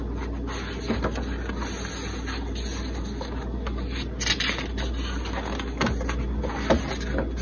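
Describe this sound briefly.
Thick pages of a colouring book turned and smoothed by hand.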